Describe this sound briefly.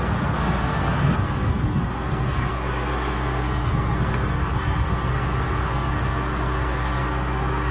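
Crane engine running steadily as it holds and lifts a large timber-frame section, a constant mechanical hum.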